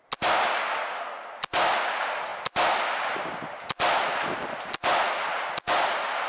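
AR-15-style rifle firing slow, deliberate single shots, about one a second. Each shot has a long echoing tail that dies away before the next.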